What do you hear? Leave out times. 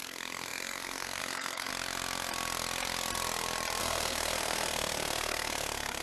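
Small garden tractor engine under heavy load pulling a weight-transfer sled.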